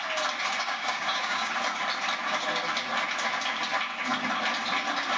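An audience applauding steadily: dense, continuous clapping.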